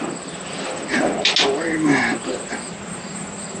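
Two sharp clicks in quick succession about one and a half seconds in, over a faint, steady, high insect trill; a low voice murmurs briefly after the clicks.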